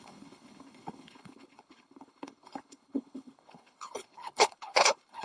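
Pen scratching on paper while writing, in many short quick strokes, with a few louder strokes about three and a half to four and a half seconds in.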